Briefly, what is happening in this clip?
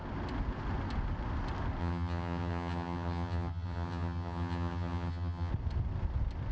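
Street traffic: cars idling in a queue at a junction and moving off, a steady low engine and tyre rumble.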